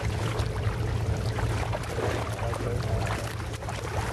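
Fish thrashing and splashing in a seine net drawn tight at the pond's edge, with water churning as the catch is scooped out by hand. A steady low hum runs underneath.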